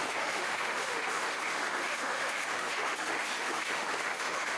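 Audience applauding, many hands clapping steadily without a break.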